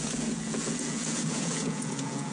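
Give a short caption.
Steady electric hum in a light aircraft's cockpit with the engine not yet running, with scattered clicks and small knocks.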